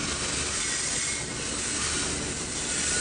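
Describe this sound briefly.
Union Pacific intermodal freight cars rolling past on the rails, the wheels clicking over the rail joints.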